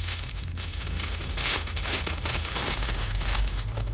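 Thin tissue paper crinkling and rustling continuously as it is unwrapped by hand from around a lipstick.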